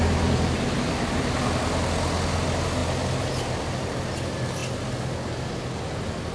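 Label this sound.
ambient noise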